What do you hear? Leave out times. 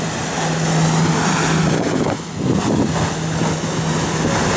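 A watercraft engine runs steadily at one constant pitch under wind buffeting the microphone and rushing water.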